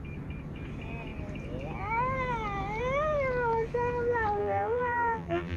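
A high-pitched, cat-like wavering call begins about one and a half seconds in and lasts about three and a half seconds. Its pitch rises and falls in smooth waves, with a couple of short breaks.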